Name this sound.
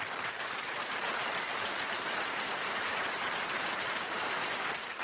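audience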